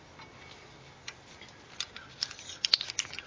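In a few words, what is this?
hand tool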